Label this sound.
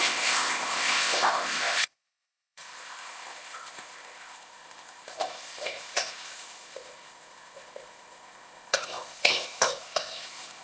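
wok stir-frying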